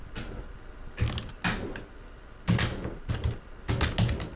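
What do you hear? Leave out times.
Typing on a computer keyboard: short runs of keystrokes with brief pauses between them.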